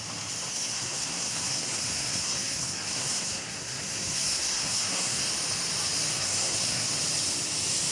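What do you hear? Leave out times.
Schwarze A7 Tornado regenerative-air street sweeper at work.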